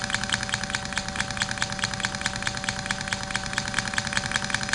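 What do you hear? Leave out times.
Twin-cylinder model steam engine running on compressed air, its exhaust puffing in a rapid, even beat.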